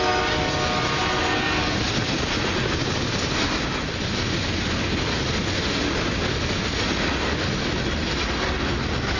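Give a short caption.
Union Pacific diesel freight locomotive's air horn sounding a series of long chord blasts as the train approaches.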